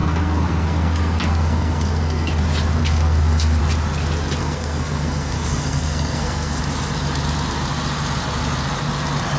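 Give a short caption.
Glazed salmon and other food sizzling on a barrel grill's grate, a steady crackling hiss.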